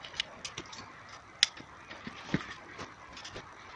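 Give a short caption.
Irregular sharp clicks and taps of small steel screws and an Allen key against the drill's housing and a hard tabletop, as the housing screws are turned out and set down one by one.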